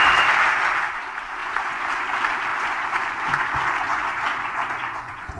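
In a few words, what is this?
applause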